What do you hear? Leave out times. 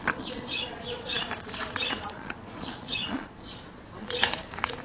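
Small birds chirping over and over, with soft clicks and rustles of potting soil and a plastic seedling tray being handled.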